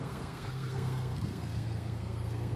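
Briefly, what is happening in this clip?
Side-by-side utility vehicle's engine running with a steady low hum as it drives across grassy paddock, heard from the open cab.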